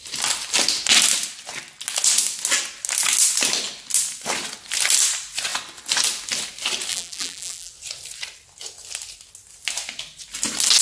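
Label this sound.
slime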